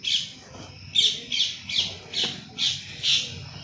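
Small bird chirping repeatedly in short, high chirps, about two to three a second.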